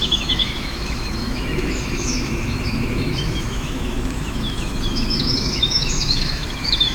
inside the pool, mariborski otok - with umbrella, rain stops
grey clouds feel heavy ... slowly passing above the old trees; lowered veils had stuck inside the naked crowns
Mariborski otok - površinsko geomorfološki in botanični naravni spomenik, Kamnica, Slovenia